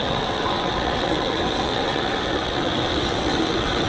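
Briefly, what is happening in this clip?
Steam locomotive 34046 'Braunton', a rebuilt Bulleid West Country class Pacific, rolling slowly past with its train, with a rumble of running gear and a steady high squeal.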